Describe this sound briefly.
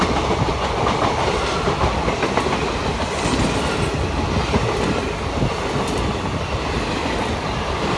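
Indian Railways passenger train of ICF coaches running past at speed.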